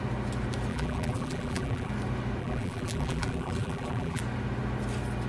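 Baseball trading cards being thumbed through and slid against one another by hand, giving faint scattered clicks and rustles over a steady low hum.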